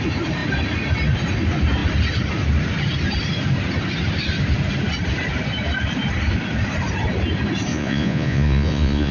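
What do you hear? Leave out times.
Freight cars of a mixed freight train rolling past close by: a steady rumble of steel wheels on rail with wheel clatter and scattered short high-pitched squeals.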